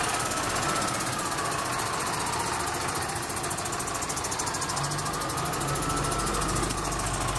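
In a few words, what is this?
siren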